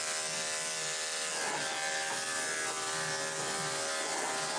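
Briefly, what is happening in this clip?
Andis five-speed electric dog clipper running with a steady hum while shaving a small dog's coat.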